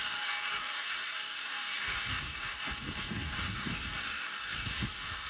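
Handheld circular saw cutting lengthwise through a wooden sheet, running with a steady whine and a dense rasp of the blade in the wood.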